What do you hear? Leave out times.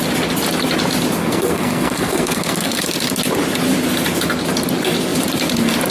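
Fast, continuous typing on a Logitech computer keyboard with round white keys: a faint, rapid run of key clicks.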